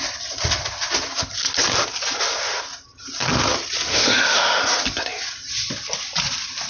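Handling noise from a hand-held phone, with irregular rustling and light plastic knocks and clicks as a washing machine's drain-pump filter is handled over a plastic tub. There is a brief near-gap about three seconds in, then louder rustling.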